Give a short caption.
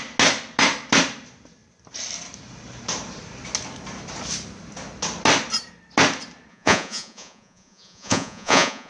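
Meat cleaver chopping through duck legs on a thick round wooden chopping block.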